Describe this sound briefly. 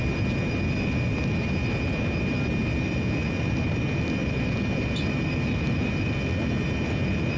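Cabin noise of an Air India Boeing 787 Dreamliner in flight, heard inside the cabin beside the engine: a steady, loud rush of jet engine and airflow with a steady high whine above it.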